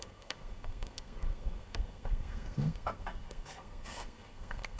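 Scattered small plastic clicks and rubbing as an Olympus IZM300 compact film camera is handled and its buttons are pressed, with one sharper click near the end.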